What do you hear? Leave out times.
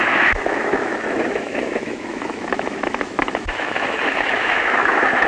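Galloping horses and a buckboard rattling at speed over a dirt road, through the heavy hiss and crackle of an old optical film soundtrack.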